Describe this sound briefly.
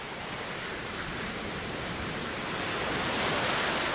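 Ocean surf.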